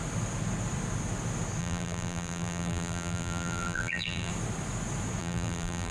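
Outdoor ambience of insects chirping in a steady high-pitched drone, with a short rising bird call about three and a half seconds in. The sound cuts off just before the end.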